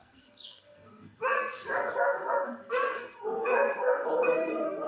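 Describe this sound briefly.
Dogs in shelter kennels barking in runs of short barks.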